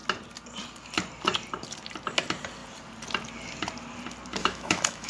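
A spoon clicking and scraping against a cooking pot in irregular knocks, a sound typical of stirring a soup as dissolved cocoyam thickener is mixed in.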